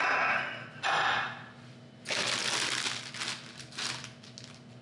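A couple of short clatters in the first second or so as metal donut pans are set on the counter, then a plastic zip-top bag full of batter crinkling as it is handled and squeezed.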